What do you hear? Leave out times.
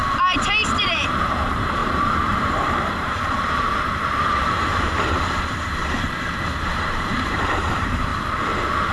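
Snowboard sliding over snow with wind rushing on the action camera's microphone, a steady rushing noise. There are two hard knocks.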